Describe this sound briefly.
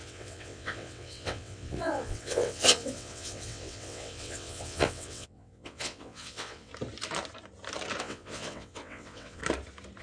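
Pişi batter frying in hot oil in a nonstick pan, a steady faint sizzle.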